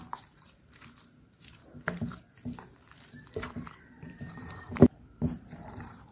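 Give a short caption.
A spoon stirring thick semolina batter with vegetables in a bowl: irregular wet squelching and scraping.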